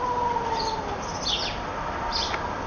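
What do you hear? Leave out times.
Small birds chirping.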